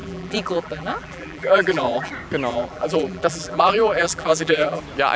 Während der Interviewaufnahmen müssen die Sprecher*innen immer wieder pausieren wenn gerade wieder ein Laster mit 200 Schweinen in das Werksgelände einbiegt. Eindringliche Vergegenwärtigung des Ausmasses des Tierschlachtens, dass so der Plan, noch um mehr als das Dreifache anwachsen soll.
Nordrhein-Westfalen, Deutschland, 4 June, 11:45